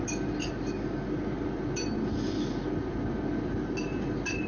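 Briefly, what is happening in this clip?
A metal spoon clinking against glass tumblers of water as it stirs them: about eight irregular, light clinks with a short ring, over a steady low hum.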